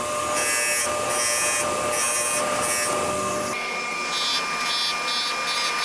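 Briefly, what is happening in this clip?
Electric pedestal grinders running with a steady motor hum while the cut ends of short bolts are ground. There are five separate grinding passes against the first wheel.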